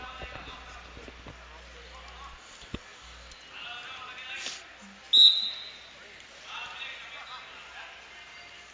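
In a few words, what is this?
whistle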